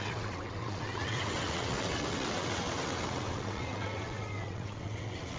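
Sea waves surging and washing onto the beach in a steady wash of surf, with a low steady hum underneath.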